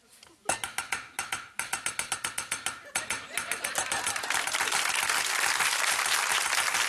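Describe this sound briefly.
A Chinese cleaver chops garlic and ginger on a wooden cutting board: a few scattered knocks.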